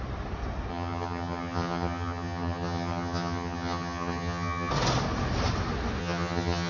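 Road traffic: a steady low rumble of a double-decker bus and passing cars, with a short louder rush of a passing vehicle about four and a half seconds in.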